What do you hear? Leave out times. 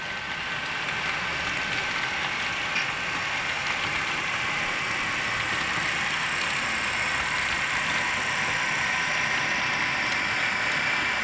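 Diesel locomotive engine sound running steadily for a passing HO-scale freight train.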